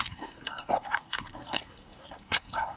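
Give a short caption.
Close-up eating sounds.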